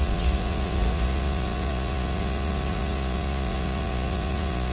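Steady background hiss with a low, even hum under it, and a few faint low knocks in the first second.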